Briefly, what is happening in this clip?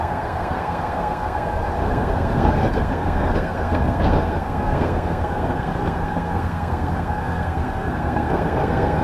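Norfolk Southern diesel locomotive moving slowly with a string of freight cars. Its engine rumble and a steady whine grow steadily louder as it approaches.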